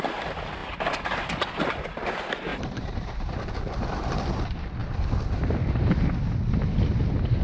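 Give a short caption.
Wind rumbling and buffeting on an action camera's microphone during a ski run, with skis sliding and scraping over snow.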